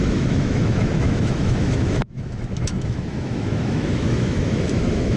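Steady wind buffeting the microphone over the rush of surf, dropping out abruptly for a moment about two seconds in.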